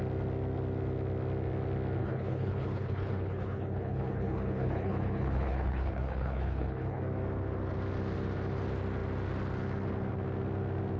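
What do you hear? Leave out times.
Paramotor engine and propeller running at a steady throttle in flight, a continuous drone that holds one pitch.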